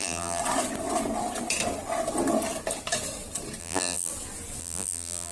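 A metal spoon stirring dal in an aluminium pressure cooker, scraping the pot and knocking against its rim and sides in a few sharp clinks.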